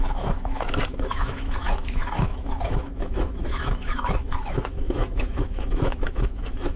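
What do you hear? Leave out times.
Freezer frost crunching: fingers scraping and grabbing loose frost in a plastic tub, and teeth biting and chewing clumps of it, a dense continuous crackle of many small sharp crunches.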